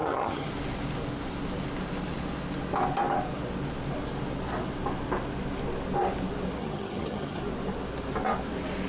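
Egg omelette sizzling in oil in a rectangular tamagoyaki pan over a gas flame, with short clattering knocks of the pan and a wooden shaping board in small clusters every few seconds as the omelette is pressed and turned.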